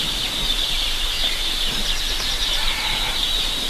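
Outdoor ambience: a dense, steady high-pitched chirping chorus with a low rumble underneath.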